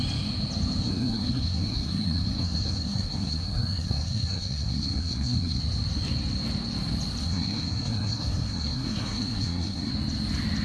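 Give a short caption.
A steady, high-pitched insect drone, one unchanging tone, over a louder low rumble of background noise.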